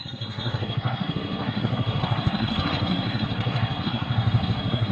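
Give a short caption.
Small engine of a portable concrete mixer running at a steady speed.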